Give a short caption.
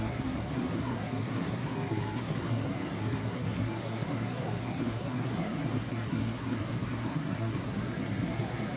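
Steady hum and rush of a kitchen range hood fan running over the stove, with a few light clicks of tongs against a nonstick frying pan.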